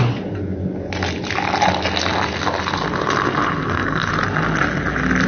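Hot water being poured into a ceramic mug over a scoop of instant coffee powder, a steady pouring sound that begins about a second in.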